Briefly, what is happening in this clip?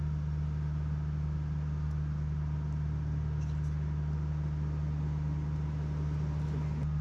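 Steady low machinery hum in a workshop.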